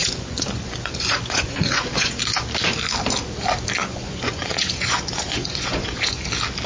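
Close-miked chewing of a mouthful of tough, chewy goat meat: faint, irregular wet mouth clicks and smacks.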